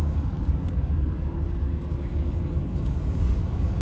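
Car driving, heard from inside the cabin: a steady low rumble of engine and road noise. A faint engine tone rises slightly and falls back in the middle.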